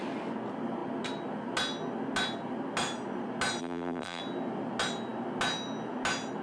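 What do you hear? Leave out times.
Hand hammer striking red-hot folded steel laid over a hardy hot-cut on the anvil, hot-cutting the bar, each blow a sharp ringing clang.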